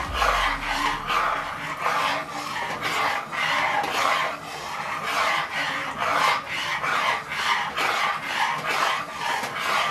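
Steel spoon scraping round a pan of heating milk and custard as it is stirred, about two rasping strokes a second, keeping the custard from settling on the bottom and forming lumps.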